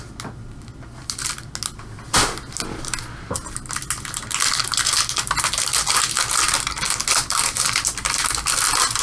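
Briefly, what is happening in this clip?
Foil trading-card pack wrapper crinkling and tearing as it is handled and ripped open by hand.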